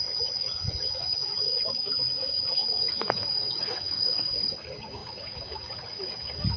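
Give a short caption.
Water trickling and splashing down the tiers of a stone garden fountain.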